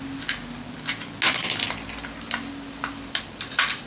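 Scattered small clicks and taps of a tiny screwdriver and the plastic case of a hand-held RC controller being handled, with a louder clatter about one and a half seconds in.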